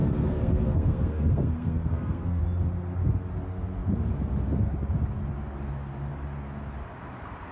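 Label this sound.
machine hum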